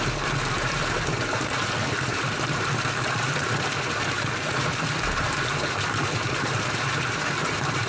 Fromelennes, Place des Rentiers, the fountain
Fromelennes, France, 30 July 2011